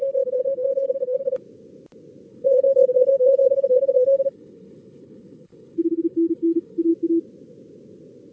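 High-speed Morse code (CW) from a simulated contest pileup, keyed tones over a steady receiver hiss. Two runs of code at a higher pitch come first, then a shorter run at a lower pitch about five and a half seconds in, the two pitches belonging to the two radios being worked in turn.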